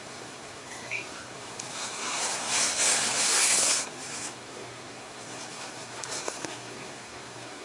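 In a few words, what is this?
kitten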